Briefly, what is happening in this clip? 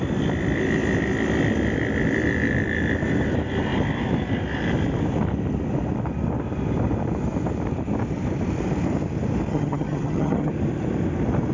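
Motorcycle riding on a busy road: the engine runs and wind rushes over the phone's built-in microphone.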